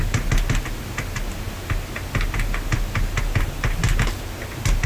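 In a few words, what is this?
paint pen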